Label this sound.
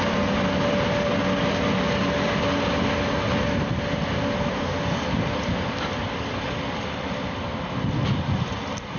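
diesel locomotive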